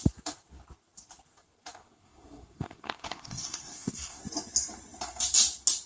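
A lop rabbit hopping about on a hard wooden floor: faint, irregular soft thumps of its paws with light clicks and scrabbles of its claws.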